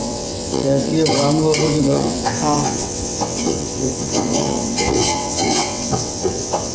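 Sliced onions sizzling in hot oil in a large metal pot, stirred with a long steel ladle that scrapes and knocks against the pot again and again.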